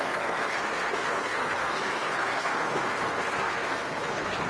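Audience applauding, a steady, dense clapping.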